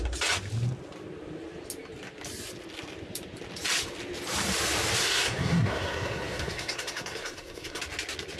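Garden hose with a pistol-grip spray nozzle: a few short spurts of water and clicks in the first half, then a steady hiss of running water from about halfway through.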